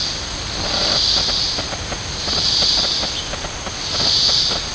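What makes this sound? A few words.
insects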